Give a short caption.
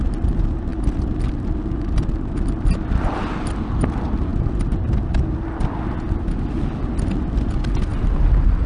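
Steady wind and road rumble from riding a cargo bike along a street, with cars passing now and then.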